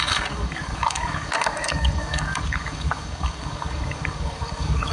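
Kittens eating moistened kibble from a thin plastic tray close up: scattered small clicks and crackles of chewing and of the plastic being nudged, with one sharper click about one and a half seconds in, over a low background rumble.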